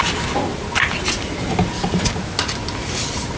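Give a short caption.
A black plastic guide attachment being pulled and unclipped from a mini circular saw's metal base plate, with irregular plastic clicks and knocks and rubbing in between. The saw is not running.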